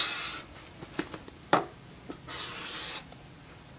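Pencil writing on paper: two short bouts of scratching, each about half a second, with a light tap in between.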